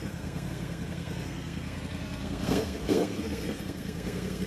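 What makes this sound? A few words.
motorcycle exhaust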